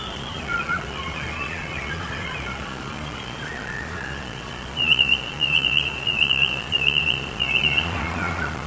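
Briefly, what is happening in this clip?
Australian dawn chorus of noisy miners, currawongs and magpies: many overlapping calls and whistles.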